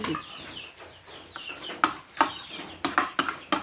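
Chickens calling with many short, repeated falling chirps, over sharp clicks of spoons against plates.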